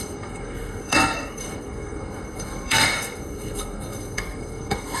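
Two ringing clinks of a ceramic plate knocking against a glass mixing bowl as chopped onion and green chillies are scraped off it into raw chicken mince with a silicone spatula, about a second in and again about three seconds in.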